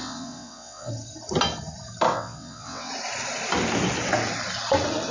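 Onion-tomato gravy with green peas simmering in a kadai, a low bubbling hiss that swells in the middle. There are two sharp clicks of the steel ladle against the pan a couple of seconds in and a lighter one near the end.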